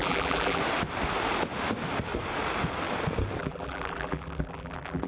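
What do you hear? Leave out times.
Aerial fireworks going off in rapid succession.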